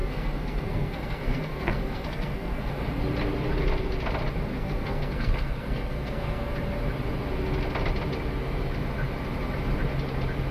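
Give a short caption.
Tugmaster terminal tractor's engine heard from inside the cab, revving up and dropping back in short repeated rises.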